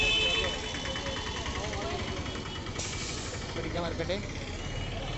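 Atul auto-rickshaw engine running close by with a rapid low throb, which drops away after about a second, leaving crowd voices.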